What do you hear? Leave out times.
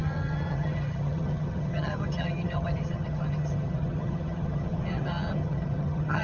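Car interior road noise while driving: a steady low rumble with a steady low hum, heard from inside the cabin.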